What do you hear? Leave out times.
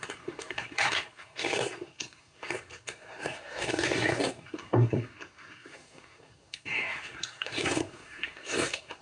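Spoons and chopsticks knocking and scraping against ceramic bowls as two people eat rice, with scattered clicks and short noisy scrapes, alongside mukbang-style eating sounds.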